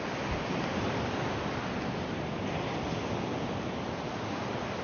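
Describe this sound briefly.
Sea surf: waves breaking and washing up the shore in a steady rush that swells and eases as each wave comes in, with some wind on the microphone.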